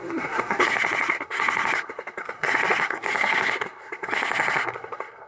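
Airsoft electric rifles firing full-auto: several bursts of rapid clicking shots, each about a second long, with short pauses between them.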